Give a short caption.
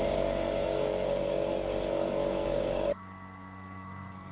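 A small electric motor whining steadily.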